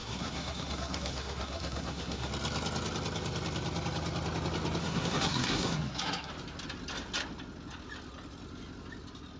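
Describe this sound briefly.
1995 Chevrolet 3/4-ton pickup engine running.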